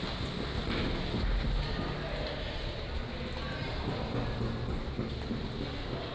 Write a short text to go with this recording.
Visitor Center, Many tourists, Wait boat